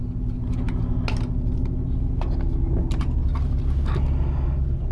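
Scattered light clicks and taps of a Maketoys Howling Meteor transforming figure's plastic parts being handled and snapped into place.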